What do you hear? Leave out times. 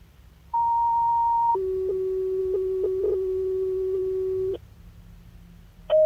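Fire dispatch two-tone sequential paging tones sounding from Motorola radios during a pager test.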